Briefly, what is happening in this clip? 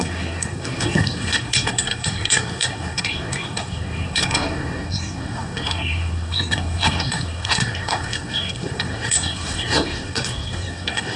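Scattered light metallic clinks and taps as bolts, washers and a gasket are fitted by hand to an exhaust flange between a catalytic converter and muffler, over a low steady hum.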